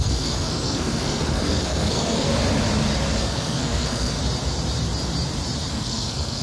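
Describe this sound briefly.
Steady, high-pitched chorus of insects with a fine rapid pulse, continuing without a break.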